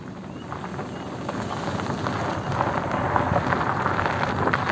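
Suzuki sedan's tyres crunching over a loose gravel and dirt track as the car approaches, a dense crackle that grows steadily louder.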